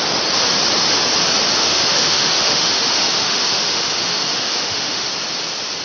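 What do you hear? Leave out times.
Water pouring over the concrete spillway of a steel slit sabo dam and crashing into the river pool below.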